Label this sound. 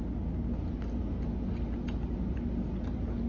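chewing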